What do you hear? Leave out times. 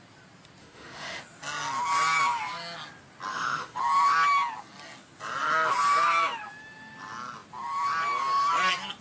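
Swans calling in repeated bouts of short, rising-and-falling notes.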